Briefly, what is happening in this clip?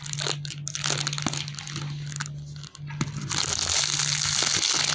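Thin clear plastic bag crinkling as it is handled in the hand.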